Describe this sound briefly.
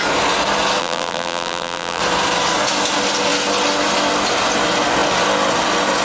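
Electric-motor-driven hammer mill running steadily while grinding log bark into sawdust: a loud, even machine din with steady hum tones.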